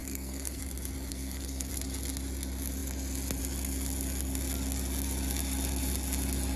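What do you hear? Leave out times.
Stick (shielded metal arc) welding with a 7018 low-hydrogen rod on steel pipe: the arc crackles and sizzles steadily over a low, steady hum, growing slowly louder.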